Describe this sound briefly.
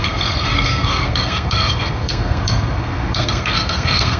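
Eggs being beaten in a small ceramic bowl, the utensil clicking and scraping against the bowl in quick, irregular strokes, over a steady low hum.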